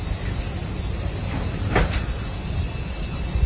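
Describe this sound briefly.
A steady, high-pitched chorus of insects.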